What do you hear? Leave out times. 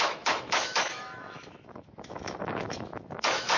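A short shot-timer beep.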